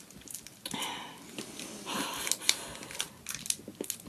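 Plastic Warheads candy wrappers crinkling and tearing as they are unwrapped by hand, a run of sharp irregular crackles.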